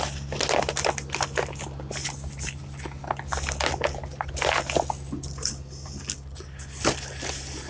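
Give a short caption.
Irregular small crinkles and clicks close to the microphone, with a faint steady hum underneath.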